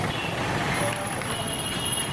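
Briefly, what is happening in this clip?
City street traffic: motorcycles and cars passing with their engines running, and short horn toots now and then. The sound shifts abruptly several times.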